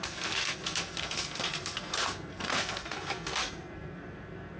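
Folded sheet of lined notebook paper crinkling and crackling as it is unfolded by hand. The crackling stops about three and a half seconds in.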